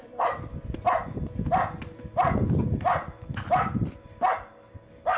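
A dog barking repeatedly, about ten barks at an even pace, stopping near the end.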